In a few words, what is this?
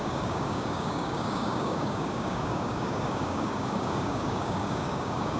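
weir water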